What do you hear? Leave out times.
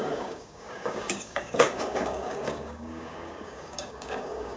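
Light clicks and clinks of small metal hand tools being handled: a small tap and a T-handle tap wrench picked up and fitted together.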